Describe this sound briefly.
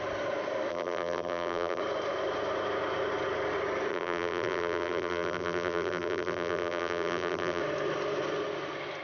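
Drill press motor running steadily while a twist bit bores through steel box section, cutting fluid brushed on as chips curl off.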